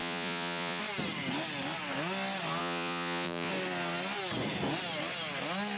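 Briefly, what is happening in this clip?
Husqvarna 550 XP Mark II chainsaw, a 50 cc two-stroke, cutting sawmill slabs into firewood lengths. Its engine pitch rises and falls over and over as the chain goes into and comes out of each cut.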